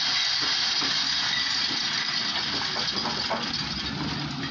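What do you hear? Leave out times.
Volvo wheeled excavator's diesel engine running while the boom and bucket are worked.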